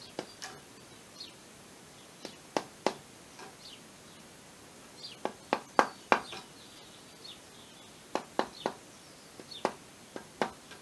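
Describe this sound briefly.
Wooden mallet striking a chisel to cut a joint in timber: a string of irregular sharp knocks, some in quick clusters.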